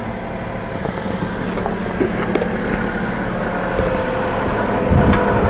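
A vehicle engine running steadily, with a few light clicks and taps; it grows a little louder over the last couple of seconds.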